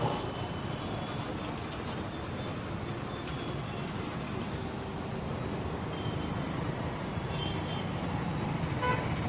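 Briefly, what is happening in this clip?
Busy street ambience.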